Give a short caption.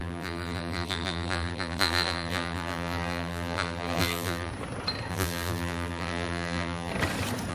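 Automatic round-bottle double-side labeling machine running steadily with a thin high whine.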